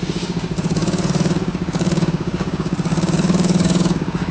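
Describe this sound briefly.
A motor vehicle engine running steadily with a low pulsing hum.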